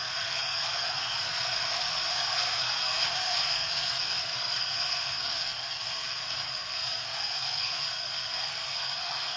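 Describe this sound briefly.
Steady wind noise over a camera riding on a moving motorcycle, with the bike's engine running underneath.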